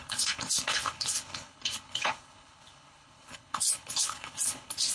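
Tarot cards being handled and shuffled by hand: faint, irregular card clicks and flicks, pausing for about a second and a half midway.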